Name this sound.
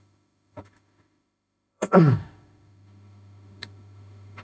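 sigh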